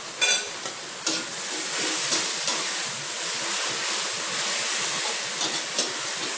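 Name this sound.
stir-frying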